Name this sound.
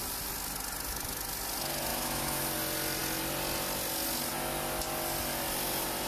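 wire brush wheel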